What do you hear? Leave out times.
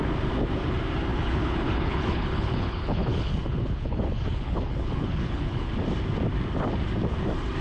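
Honda Super Cub C125's single-cylinder engine and exhaust running while riding, mixed with wind on the microphone.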